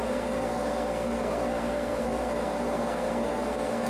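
Steady mechanical hum, with a few light clicks near the end.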